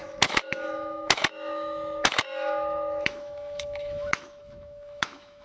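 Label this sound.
shotgun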